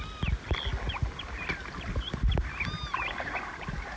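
Several birds calling with short arched chirps, over water sloshing around a man wading with a cast net. Low thumps come and go, the loudest right at the start and about two and a half seconds in.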